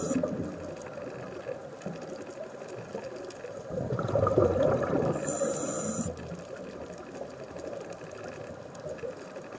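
Scuba diver's regulator breathing underwater: a bubbling burst of exhaled air about four seconds in that ends in a brief high hiss, with quieter water noise between breaths.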